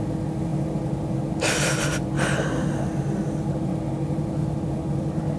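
A woman crying, drawing a sharp sniffling breath about one and a half seconds in and a shorter one a second later, over a steady low hum.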